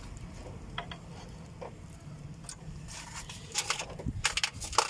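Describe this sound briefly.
Small metal clicks and clinks of drum-brake shoe hardware (shoe, springs, adjuster) being handled and fitted on the backing plate.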